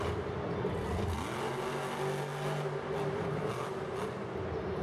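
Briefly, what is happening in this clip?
Monster Energy monster truck's supercharged V8 engine revving hard under throttle.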